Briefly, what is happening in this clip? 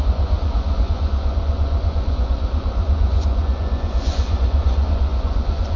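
Norfolk Southern diesel locomotives moving slowly at the head of a freight train: a low engine rumble with a fast, even throb.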